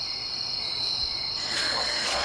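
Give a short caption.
Crickets trilling steadily at a high pitch in a night ambience.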